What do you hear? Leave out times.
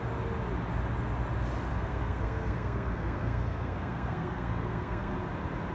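Road traffic noise in a tunnel: tyre and engine noise from a car driving alongside a tanker truck.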